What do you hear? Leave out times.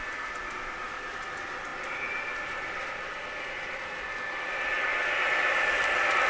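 O scale model train running on the layout track, its cars' wheels rolling and rattling over the rails.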